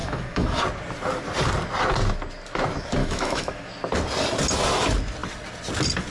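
Evaporator coil being shifted and slid in a Goodman air handler's sheet-metal cabinet: scraping with a series of clunks and knocks, the loudest about five and a half seconds in.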